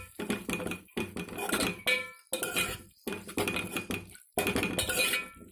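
Metal spatula stirring drumstick pieces through thick tomato gravy in a metal pot, scraping and clinking against the pot's sides and bottom in irregular strokes with short pauses between them.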